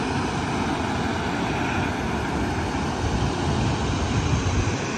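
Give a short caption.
Steady rush of a fast mountain river running over stones and rapids.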